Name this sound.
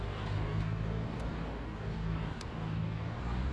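vehicle engine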